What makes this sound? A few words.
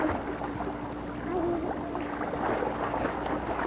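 water splashing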